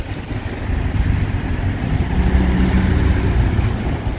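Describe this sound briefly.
Low, steady rumble of a vehicle engine idling.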